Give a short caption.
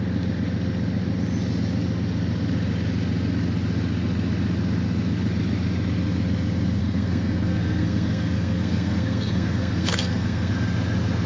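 Aurizon diesel-electric locomotives 2837 and 4049 working under load as they haul a long freight train away, a steady low engine rumble that slowly grows louder.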